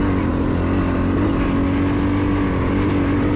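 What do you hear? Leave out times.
Honda CRF450RX's 450 cc single-cylinder four-stroke engine running under light load at a steady trail cruise, its pitch wavering a little with the throttle.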